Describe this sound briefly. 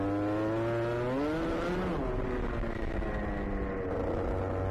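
Rotax Junior Max kart's single-cylinder two-stroke engine at racing speed, heard onboard, its pitch climbing along the straights and dropping off for the corners several times.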